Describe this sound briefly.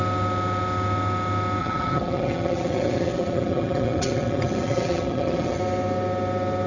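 Reishauer RZ 362A gear grinding machine running under power, giving a steady hum with several steady tones.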